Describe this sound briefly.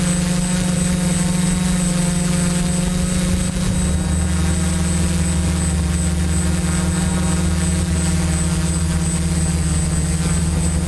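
Quadcopter's electric motors and propellers running with a steady buzzing hum, picked up by the GoPro mounted on the craft.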